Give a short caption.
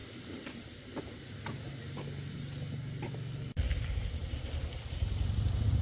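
A small engine running with a low, even pulse.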